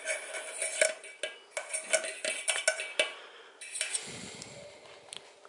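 Stainless steel saucepan clinking against a metal mesh sieve while milk is strained: a quick run of sharp metallic taps with a short ring, easing off about four seconds in.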